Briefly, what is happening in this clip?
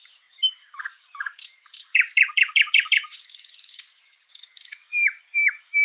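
Small birds chirping, with quick runs of short high notes, each run ending in a harsh rasping burst.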